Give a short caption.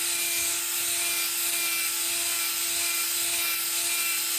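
Handheld power tool spinning a sanding disc on a foam-backed pad, grinding the steel of an axe head held in a vise: a steady motor whine under a hissing, rubbing grind.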